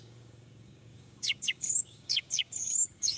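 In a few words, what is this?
thrush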